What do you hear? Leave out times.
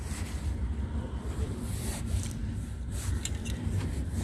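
Clothing being handled on a rack: fabric rubbing and rustling in irregular swishes, with a few short clicks, over a steady low rumble.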